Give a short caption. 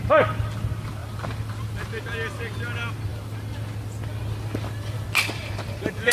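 Baseball players shouting chatter at intervals over a steady low hum.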